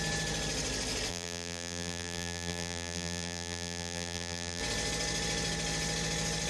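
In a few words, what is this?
compressor engine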